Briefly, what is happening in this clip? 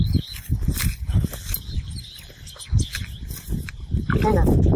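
Men's voices talking outdoors over a low rumble, with scattered small clicks and rustles from barbed wire being twisted and tied by hand onto a fence post.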